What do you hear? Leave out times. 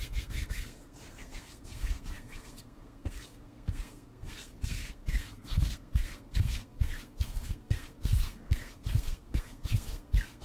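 Bare hands rubbing and brushing together close to a microphone, in a rapid run of dry swishing strokes.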